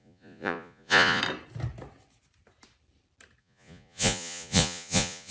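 Pneumatic crown stapler firing five times in quick succession, about two to three shots a second, tacking plywood pieces together. A few light knocks of the wood come first.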